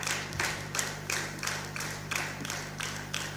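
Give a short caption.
Audience clapping for a prize winner.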